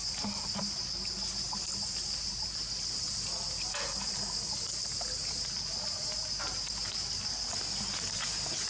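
Steady high-pitched drone of insects, with a few faint scattered clicks and taps.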